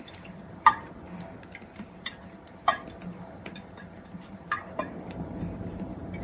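Mostly quiet, with a handful of faint, short, sharp clicks and ticks from handling a glass olive oil bottle while oil is drizzled over vegetables in a ceramic baking dish.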